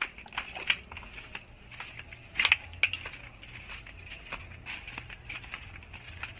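Footsteps of several people walking a rough path, with irregular crackles and snaps, over a faint, steady high-pitched drone.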